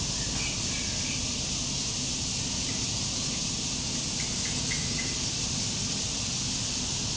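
Steady high-pitched drone of insects, with a few faint short bird chirps and a low rumble beneath.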